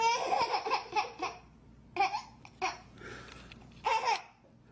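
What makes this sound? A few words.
chicks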